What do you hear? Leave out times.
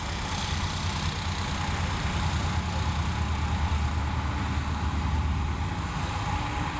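Diesel-electric freight locomotive, a CRRC CDD6A1, approaching with a train of covered wagons: a steady engine drone over a continuous low rumble.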